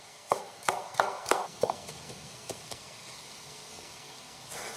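Cleaver chopping shallots on a wooden cutting board: a quick run of about five sharp knocks, roughly three a second, then a few lighter taps that fade out after about three seconds.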